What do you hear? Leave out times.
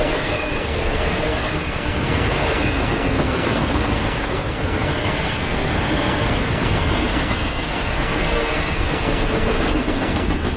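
Double-stack intermodal freight train's well cars rolling past at speed: a steady rumble of steel wheels on rail with clickety-clack over the rail joints and a faint, wavering high wheel squeal.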